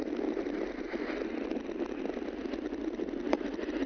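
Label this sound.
wind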